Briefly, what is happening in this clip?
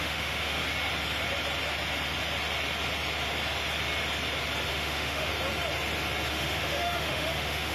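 Steady engine and pump noise from fire engines at work, with voices in the background.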